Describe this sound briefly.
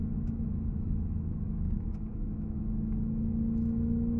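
Audi S5 with an AWE Tuning aftermarket exhaust, heard from inside the cabin while driving.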